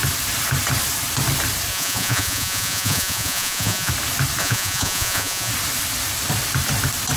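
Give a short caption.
Sweet potato stems sizzling as they are stir-fried in a frying pan and tossed with two wooden spatulas. Steady frying hiss throughout, with frequent soft knocks and a few sharp clicks of the spatulas against the pan.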